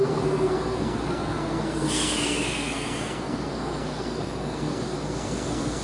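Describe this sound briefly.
Odakyu 1000-series electric train pulling in and braking to a stop: the traction motor whine falls steadily in pitch as it slows, over the rumble of the wheels.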